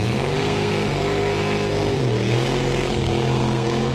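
Hot-rod truck engine revving as the truck pulls away. The pitch climbs over the first second and holds, drops about two seconds in, then holds steady again.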